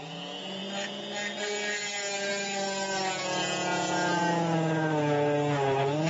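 Drill press motor running faintly with a steady hum, rising in pitch at the start and briefly sagging near the end as the bit bears down, widening a hole in a fibreglass printed circuit board.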